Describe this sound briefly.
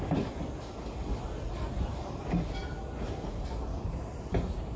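Train rolling slowly over jointed track, heard from on board.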